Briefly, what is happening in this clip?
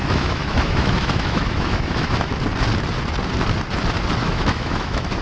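Wind rushing and buffeting against the microphone held out of a moving passenger train's window, over the steady running rumble of the train. It stays loud and even throughout.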